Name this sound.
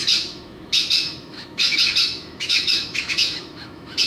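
bird chick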